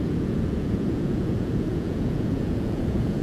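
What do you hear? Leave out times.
Ocean surf breaking on a beach.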